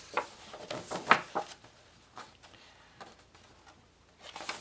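Paper pages of a paperback colouring book being handled and turned: a few soft rustles and taps in the first couple of seconds, then a brief papery swish near the end.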